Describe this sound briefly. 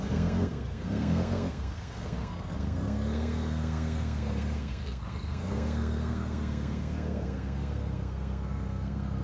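Can-Am Renegade 1000 XMR ATV's V-twin engine running under load as the quad churns through deep lake water, its pitch rising and falling repeatedly with the throttle.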